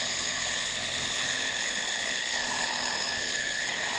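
Corded electric car polisher running at a steady speed, its foam pad buffing a painted body panel: an even, high-pitched motor whine.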